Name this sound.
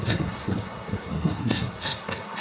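fish scaler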